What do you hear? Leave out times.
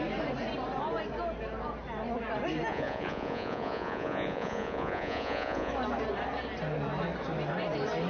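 Many people talking at once in a large room: a steady babble of overlapping conversations with no single voice standing out.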